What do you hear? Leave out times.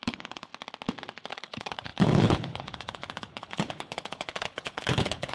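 A ground-level firecracker barrage at a fireworks display.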